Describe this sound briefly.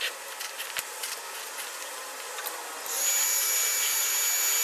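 Electric heat gun blowing hot air onto the drysuit's glued zipper seam.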